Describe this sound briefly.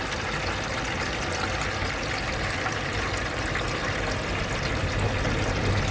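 Water gushing steadily from a hose into a part-filled plastic bucket, churning and splashing: flush water being run through a central heating radiator, coming out brown with sludge.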